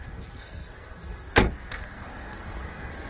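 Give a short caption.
Kia Soul's four-cylinder engine idling steadily.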